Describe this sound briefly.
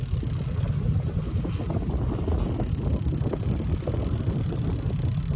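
Wind buffeting the microphone aboard a boat, a steady low rumble with no clear engine tone.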